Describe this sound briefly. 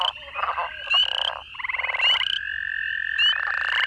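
Recorded calls of northern Wisconsin frogs and toads (wood frog, boreal chorus frog, spring peeper, northern leopard frog, American toad, gray treefrog, green frog and American bullfrog), played in the order of their breeding season. High repeated chirps come first.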